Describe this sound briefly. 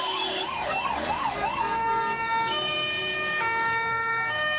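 Several vehicle sirens sounding at once, their pitches swooping up and down and overlapping. In the latter part a run of steady notes stepping from pitch to pitch, like a tune, takes over.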